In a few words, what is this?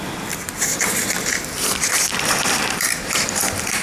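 glass scraping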